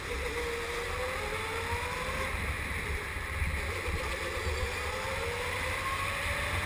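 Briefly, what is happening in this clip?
Go-kart motor heard from on board, its pitch repeatedly rising as the kart speeds up along each straight and dropping into the next corner, over a steady rush of wind.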